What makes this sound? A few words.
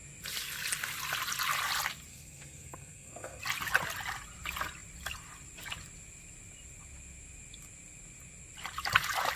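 water splashing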